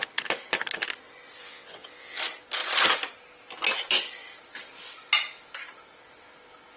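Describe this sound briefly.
Kitchen utensils and a glass baking dish being handled.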